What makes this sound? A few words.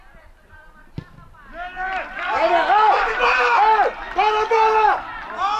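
shouting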